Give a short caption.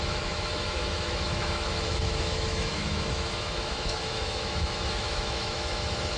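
Diesel engine of heavy equipment, a boom-equipped wheel loader, running steadily while it holds a suspended load, a constant hum over a low rumble.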